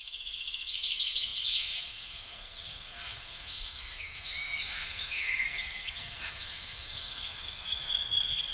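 Songbirds singing: quick chirps and trills, with a long, slowly falling whistle near the end, over faint outdoor background noise.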